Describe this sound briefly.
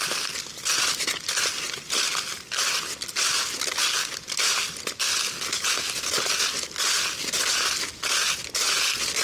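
Footsteps crunching and rustling through forest undergrowth: an irregular, unbroken run of crisp crackles.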